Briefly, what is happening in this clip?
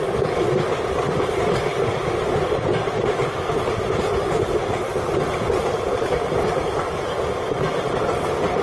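Train running along the track: a steady rumble with continual small rattles and clicks from the wheels and carriages.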